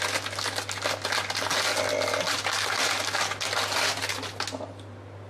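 The plastic sleeve around a pack of brushes crinkles and crackles densely as it is handled and pulled open. The crackling stops near the end.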